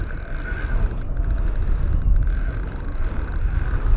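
Spinning fishing reel working under load with a hooked fish on the line, a steady mechanical running of its gears, over a low wind rumble on the microphone.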